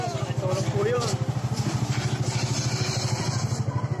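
Honda TMX motorcycle's single-cylinder four-stroke engine idling with a rapid, even low putter.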